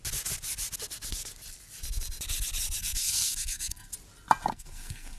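Paper towel rubbing hard and fast over a freshly waxed wooden razor case, buffing off the excess wax with a dry scrubbing sound. About four seconds in, a short metallic clink and ring as the lid goes onto the round metal wax tin, and the sound cuts off suddenly soon after.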